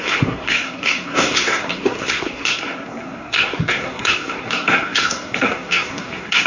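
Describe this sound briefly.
Close-up mouth sounds of eating creamy Alfredo pasta: wet chewing and lip-smacking, many short sticky clicks.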